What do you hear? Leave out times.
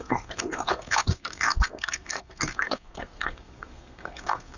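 French bulldog chewing and crunching cabbage leaves fed from chopsticks.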